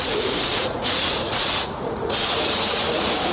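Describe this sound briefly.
Aerosol brake cleaner spraying in a steady hiss onto a bare wheel hub and brake backing plate.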